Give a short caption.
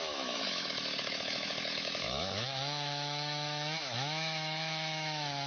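Stihl MS 382 two-stroke chainsaw cutting through mahogany logs: the engine is revved up in about four spells, its pitch wavering and sagging as the chain bites into the wood, easing back between cuts.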